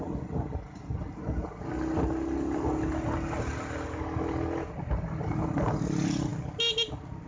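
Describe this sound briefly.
Motorcycle engine running on the move with wind rushing over the microphone.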